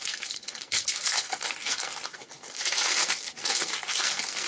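Foil wrapper of a baseball card pack being torn open and crinkled, a run of sharp crackles and rips.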